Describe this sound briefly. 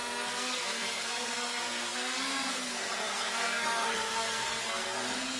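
MJX Bugs 3 quadcopter's four brushless motors and propellers whirring steadily in flight, a buzzing whine whose pitch rises briefly and falls back a few times.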